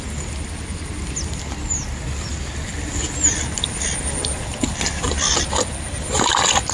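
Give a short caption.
A few short rustling, swishing noises from an angler handling and casting a float rod among waterside plants, over a faint outdoor background.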